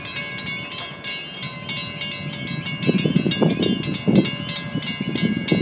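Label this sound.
crossing bell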